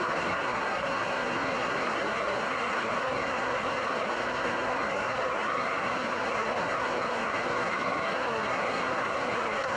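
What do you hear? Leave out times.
Diesel engines idling steadily in three takes. First a quieter engine runs.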